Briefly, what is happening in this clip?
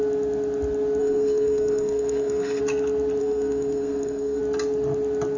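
A steady hum runs under a few short clicks and light knocks as the parts of a cordless circular saw are handled: its aluminium base plate, bevel adjustment and plastic rip guide.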